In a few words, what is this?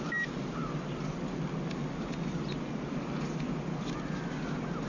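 metal detector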